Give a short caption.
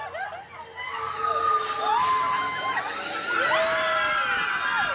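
A group of riders screaming and cheering together during the drops of a free-fall elevator ride: many overlapping long cries that rise and fall, coming in several waves.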